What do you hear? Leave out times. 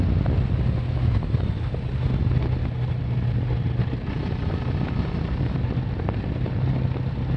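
Kawasaki ER-6n's 649 cc parallel-twin engine running steadily under way at road speed, heard from on the moving bike.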